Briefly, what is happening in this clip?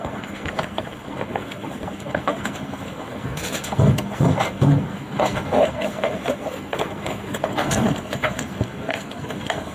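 Plastic case of a portable radio being handled and turned over on a rubber bench mat: irregular clicks, taps and knocks.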